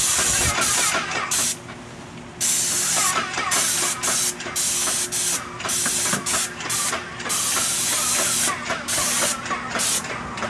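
Airless paint sprayer hissing as its extension-pole gun sprays the soffit in bursts: one long pass at first, then many short ones as the trigger is pulled and released. A low rumble comes in near the end.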